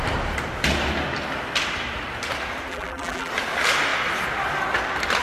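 Ice hockey play: several sharp knocks and thuds of sticks, puck and the rink boards, the loudest about three and a half seconds in, over arena hubbub.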